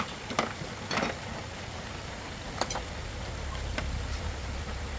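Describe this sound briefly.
Scattered light clicks and knocks of tools and metal parts being handled during tractor bearing repair work.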